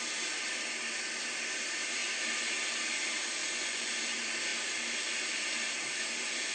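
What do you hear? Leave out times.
Southern Railway Schools-class locomotive No. 926 'Repton' hissing steam: a steady hiss with faint steady tones.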